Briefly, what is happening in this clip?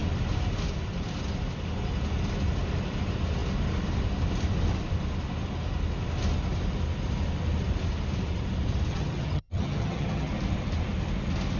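Diesel bus running at highway speed, heard from the driver's cab: a steady, heavy engine drone mixed with road noise and the odd cabin rattle.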